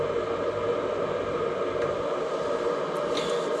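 Bench power supply running under a charging load of about 5 to 6 amps: a steady hum with faint steady tones.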